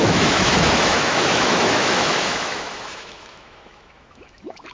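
A large splash into a pool of water: a sudden rush of churning water that dies away over about three seconds. A few faint ticks near the end.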